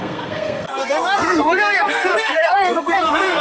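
People talking at once: several voices and chatter. About half a second in, the voices turn clearer and closer.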